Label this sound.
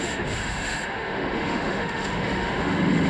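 engine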